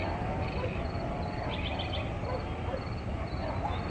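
Evening countryside chorus: insects, likely field crickets, chirping in short repeated high-pitched bursts, over a wavering lower chorus of frog-like calls. A brief bird call comes about two seconds in, over a faint low rumble.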